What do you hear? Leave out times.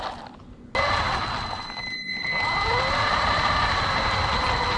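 RC car's motor whining as it drives, the pitch rising and falling with the throttle and a steady high whine over it, with tyre rumble on rough asphalt.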